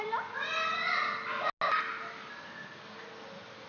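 A young child's high-pitched voice calling out for about the first two seconds, broken by a sudden brief dropout, then only a steady background hum.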